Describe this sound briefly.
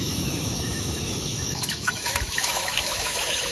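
Water poured from a large plastic bottle into a metal pot already holding water.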